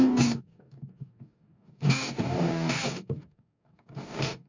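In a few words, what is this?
power drill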